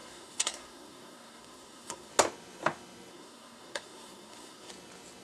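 A few short clicks and taps of a utensil against containers as crunchy peanut butter is scooped out, about five in all, the loudest two about two and two and a half seconds in.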